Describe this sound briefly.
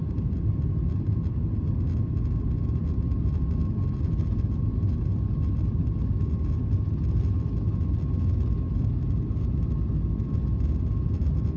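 Cabin sound of a Boeing 737 MAX 8 on its takeoff roll and initial climb: the CFM LEAP-1B engines at takeoff thrust and the wheels on the runway make a steady loud rumble.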